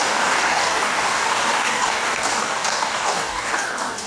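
Audience applauding after a band piece ends, the clapping slowly dying away near the end.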